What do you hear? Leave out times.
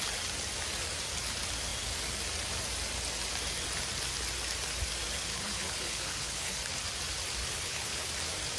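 Steady rain falling, under a low, gusty rumble of strong wind.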